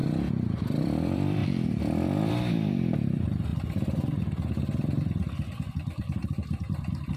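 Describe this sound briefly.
Several motorcycle engines idling together, their pitch rising and falling now and then as throttles are blipped.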